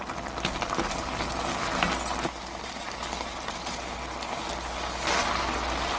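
Thick red braising sauce of mackerel and aged kimchi bubbling and crackling hard in a pan on high heat as it reduces, with a wooden spoon now and then scraping along the bottom of the pan.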